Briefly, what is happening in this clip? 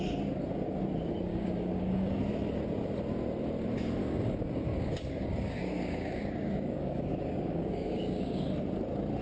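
Go-kart engine running under the driver, heard from on board.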